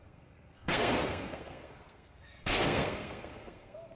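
Two aerial firework shells bursting in the sky, about two seconds apart. Each is a sharp, loud bang that trails off over a second or so.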